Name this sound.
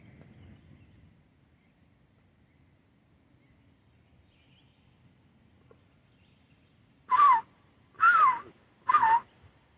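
hawk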